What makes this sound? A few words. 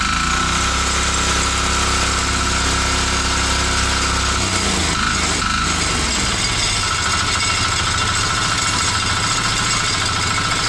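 tiller engine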